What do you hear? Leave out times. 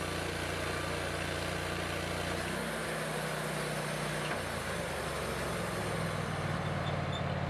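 Wood-Mizer LX150 portable sawmill's engine running steadily.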